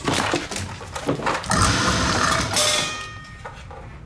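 A man clambering in through a kitchen window over the sink: a run of knocks, scrapes and bumps against the counter and fittings, then a louder clatter about two seconds in that ends in a brief ring and fades by about three seconds in.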